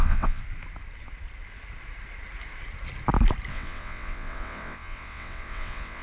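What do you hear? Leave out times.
Seawater washing and wind on the microphone.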